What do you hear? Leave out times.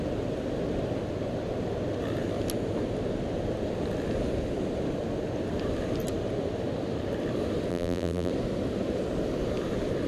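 Steady rushing of water pouring through the dam, a dense low noise with no let-up. A few sharp clicks and ticks stand out now and then over it.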